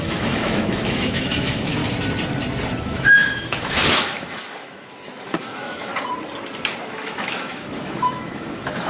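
A wire shopping cart pulled free from a row of nested carts: a sharp metal clank a little over three seconds in and a louder rattle about a second later. The cart then rolls with a low rattle, broken by a few small clicks and short squeaks.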